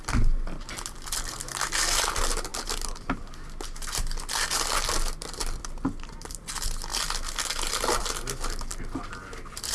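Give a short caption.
Foil wrappers of 2015 Bowman Draft baseball card packs being torn open and crinkled, with cards being handled and shuffled, in irregular bursts.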